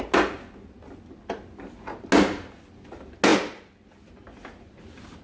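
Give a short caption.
Hard plastic parts of a Philips FC9924 vacuum cleaner's housing clicking, knocking and snapping as they are handled and fitted together by hand. The strokes are scattered and irregular.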